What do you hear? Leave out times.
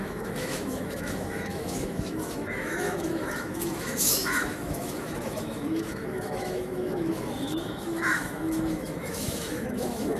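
Birds calling.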